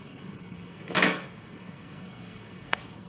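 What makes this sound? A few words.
spoon and pot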